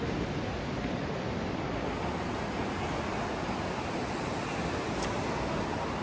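Steady rushing ambient noise of a large indoor shopping-mall atrium, even and unbroken, with no single sound standing out.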